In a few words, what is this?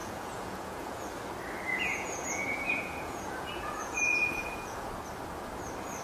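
songbird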